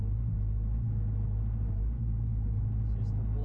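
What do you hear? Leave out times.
Bobcat E42 mini excavator's diesel engine running steadily under load, heard from inside the operator's cab while the boom and bucket work.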